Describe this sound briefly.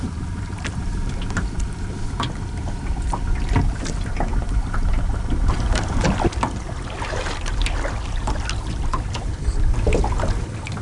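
Water lapping and knocking at a small boat: faint scattered clicks and small splashes over a low rumble.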